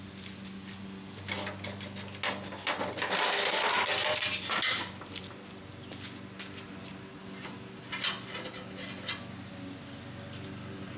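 Sheet-metal heater parts clattering and clinking as they are handled, with a dense burst of rattling about three seconds in that lasts over a second, and single clinks before and after. A steady low hum runs underneath.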